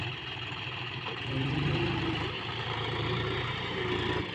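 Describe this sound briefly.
John Deere tractor's diesel engine running under front-loader work, its revs rising and falling repeatedly as the hydraulic loader lifts and dumps sand.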